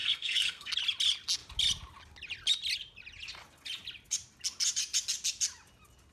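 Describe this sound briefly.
A flock of budgerigars chattering, with a dense stream of quick, high chirps and squawks.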